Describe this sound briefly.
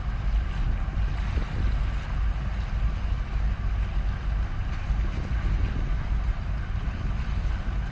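Steady deep rumble from a harbour tug and a large container ship passing close, mixed with water noise from the tug's wake and wind on the microphone.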